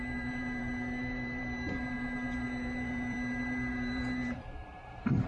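Anet 3D printer's stepper motors whining with a steady pitched tone as they raise the extruder, cutting off abruptly about four and a half seconds in. A few sharp clicks follow near the end.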